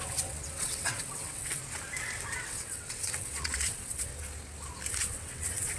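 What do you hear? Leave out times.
Dry banana leaves and banana-trunk strips rustling and crackling in the hands as they are laid onto a mushroom bed, with scattered sharp clicks.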